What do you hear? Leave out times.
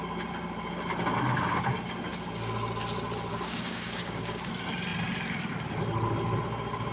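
Diesel engines of a JCB 3DX backhoe loader and a tractor running steadily, the engine note dipping and coming back several times as the machine works.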